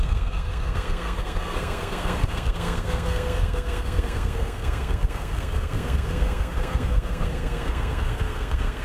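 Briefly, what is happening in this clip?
Kubota M6040SU tractor's four-cylinder diesel engine running steadily under load while pulling a rotavator through flooded paddy mud.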